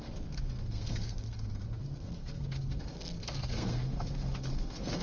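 Rally car's engine running hard, heard from inside the cabin, with gravel and stones clicking and pinging against the underbody and wheel arches.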